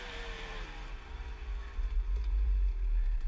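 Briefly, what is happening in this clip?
Kawasaki dirt bike engine heard from the rider's helmet, revving up and down as the throttle is worked.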